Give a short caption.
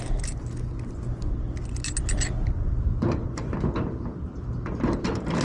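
Keys jangling, with scattered metallic clicks and knocks, as a cluster mailbox compartment is unlocked and opened and the mail taken out.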